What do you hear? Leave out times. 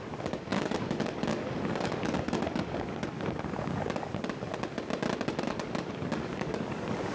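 Fireworks display.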